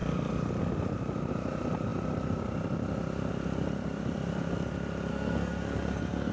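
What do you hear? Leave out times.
Motorcycle engine running under way with steady road noise.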